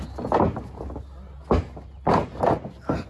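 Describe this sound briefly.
Wrestlers' strikes and body impacts in a backyard wrestling ring.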